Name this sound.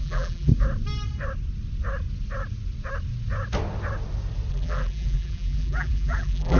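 dog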